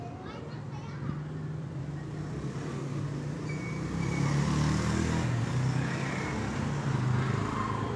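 A motor vehicle's engine in street traffic, growing louder to a peak about halfway and staying fairly loud, with indistinct voices in the background.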